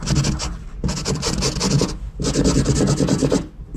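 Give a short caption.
Abrasive strokes rubbing and scraping over a welded patch on a polypropylene gas tank, smoothing the plastic weld down.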